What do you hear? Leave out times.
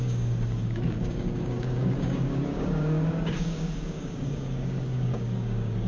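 Lancia Delta Integrale's turbocharged four-cylinder engine heard from inside the cabin, driven hard on a rally stage, its note rising and dropping several times.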